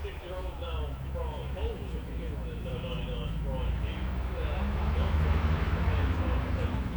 bob smith spring cup ... twins group B ... dpa 4060s to MixPre3 ...
Scarborough, UK